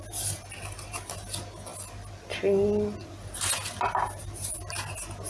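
A stack of paper postcards handled and leafed through by hand: light rustling and flicking of card, with a few sharper paper snaps a little past halfway. A brief murmur of voice comes just before the snaps, over a faint steady low hum.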